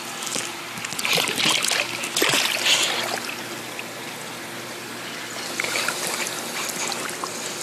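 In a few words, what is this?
water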